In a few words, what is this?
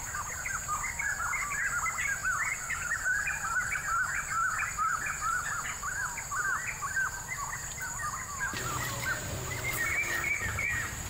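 birds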